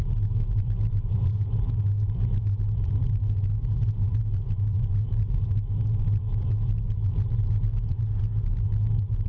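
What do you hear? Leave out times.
Steady, loud low rumble of wind buffeting and road vibration on a camera mounted to a road bike's handlebars while riding at speed in a group.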